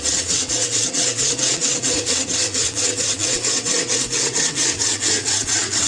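Hand bow saw with a hollow tubular frame and a fairly dull blade cutting through a stick of very dry hickory. It saws in rapid, even strokes, about five a second.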